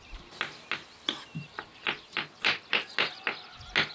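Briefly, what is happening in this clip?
Kitchen knife chopping soft roasted, peeled tomatoes on a wooden cutting board: a few single knocks.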